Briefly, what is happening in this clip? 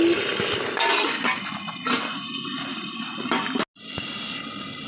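A steel ladle stirring a simmering curry in a stainless steel pot.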